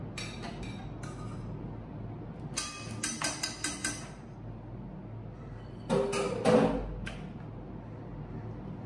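Steel kitchen utensils and pans clinking and knocking against one another and a glass dish: one clink near the start, a quick run of clinks about three seconds in, and another cluster about six seconds in.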